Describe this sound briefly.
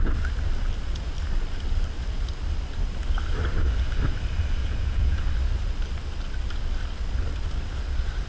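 Wind rumbling on the microphone on open ice.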